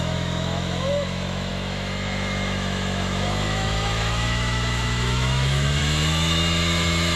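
KTM Duke 200 single-cylinder engine revving hard: steady for a few seconds, then its pitch climbs over about two seconds from roughly three seconds in and is held high as the burnout is built up.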